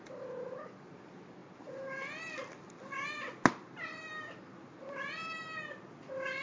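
Ragdoll cat meowing repeatedly, about six short meows, with a sharp click a little past halfway.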